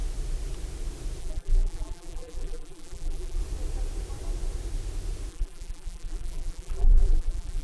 Turmantas, Lithuania, WWI fortification
WWI German fortification. Almost destroyed by time and people. I placed small microphones in dome ventilation hole...just atmosphere from inside.